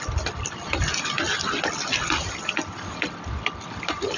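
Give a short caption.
Small sea waves lapping and splashing against the rocks of a breakwater.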